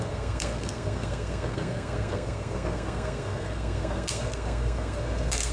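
Grip tape being handled and pressed onto a plastic hula hoop: a click about half a second in, a sharp tap about four seconds in, and a short rustling rip near the end, the loudest sound. A steady low room hum runs underneath.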